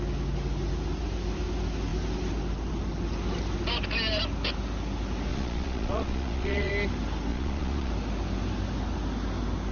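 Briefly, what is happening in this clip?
Steady low rumble of a launch boat's engine and wash heard from high on a ship's deck as the boat pulls away from the hull.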